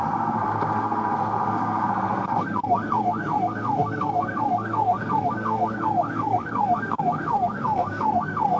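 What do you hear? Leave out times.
Police patrol car siren in yelp mode.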